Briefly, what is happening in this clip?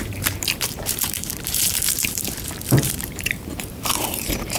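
A person chewing a mouthful of crispy cup-noodle fried rice, with many quick, irregular crunches.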